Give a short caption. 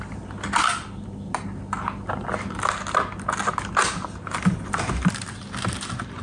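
Plastic clips of a Samsung refrigerator French door mullion clicking and snapping as the plastic housing is pried open by hand, an irregular run of sharp clicks and knocks.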